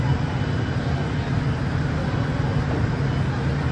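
Artificial tornado generator's fans running: a steady low rumble and rush of air.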